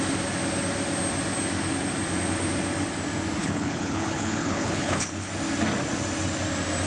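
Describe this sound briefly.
Heavy diesel engines of Cat hydraulic excavators and a dump truck running steadily, with an occasional knock.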